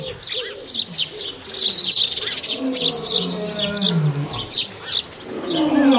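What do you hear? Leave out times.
Many birds chirping and calling, over deeper drawn-out calls that fall in pitch.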